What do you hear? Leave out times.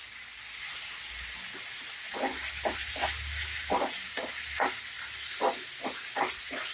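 Tiger prawns and onions sizzling in oil in a frying pan, stirred with a wooden spatula that scrapes and taps against the pan many times.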